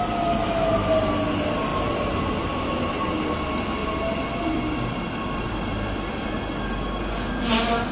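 Queensland Rail suburban electric multiple unit pulling into the platform. Its motors whine and fall in pitch as it slows over a steady rumble of wheels on rail. A squeal sets in near the end as it comes to a stop.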